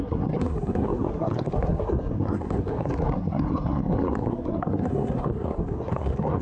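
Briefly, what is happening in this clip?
Dishwasher in its wash cycle, heard from inside the tub: jets of water from the spray arms splashing over the dishes, rack and camera in a loud, steady rush with many small irregular knocks of water striking close by.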